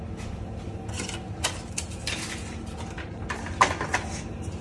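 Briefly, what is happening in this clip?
Steady low hum with a few held tones, with scattered small clicks and knocks.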